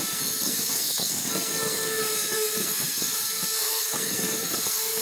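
Angle grinder fitted with a sanding drum running at speed and sanding the curved face of a carved wooden block: a steady hiss of abrasive on wood over the motor's whine.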